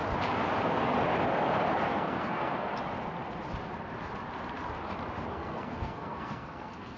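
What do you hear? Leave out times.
A motor vehicle driving past.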